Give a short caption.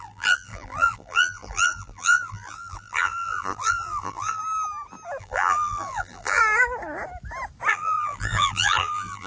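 Three-week-old Labrador retriever puppies whining and crying.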